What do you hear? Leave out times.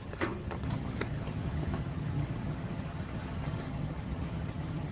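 Chorus of night insects, crickets among them, trilling steadily in several high-pitched layers.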